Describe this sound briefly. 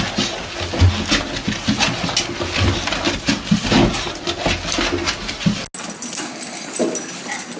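A small dog running in circles chasing its own leash: irregular scrabbling, clicks and knocks of paws and claws on the floor, with light thuds.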